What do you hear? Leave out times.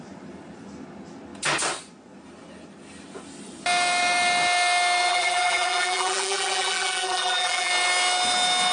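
A cordless drill/driver whirs briefly as it drives a screw into the wooden stand.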